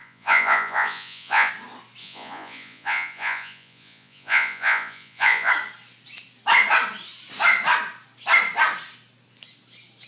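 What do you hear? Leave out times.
Dog barking over and over in short, sharp barks, about thirty of them, often in pairs or threes with brief pauses between. This is alarm barking at a micro RC car driven toward it.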